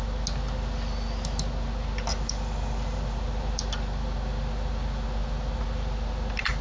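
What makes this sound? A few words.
computer mouse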